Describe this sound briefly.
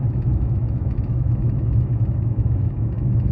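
Steady low rumble of a car's engine and tyres cruising along a highway, heard from inside the moving car.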